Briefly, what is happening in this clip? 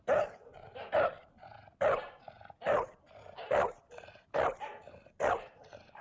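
Dogs barking in three separate recordings.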